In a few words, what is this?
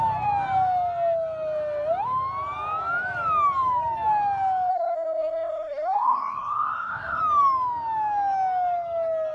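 siren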